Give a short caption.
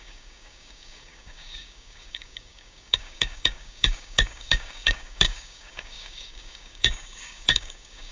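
A flat bar scraping against asphalt shingles in two stretches.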